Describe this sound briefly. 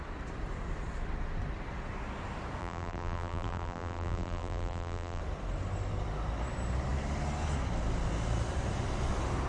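A car driving in city traffic: steady engine and road rumble, with the engine note rising and falling a few times as it speeds up and slows.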